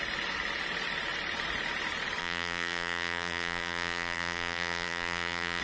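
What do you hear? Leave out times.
Band sawmill running steadily as its blade cuts lengthwise through a large teak log, a continuous mechanical noise with a steady high-pitched whine.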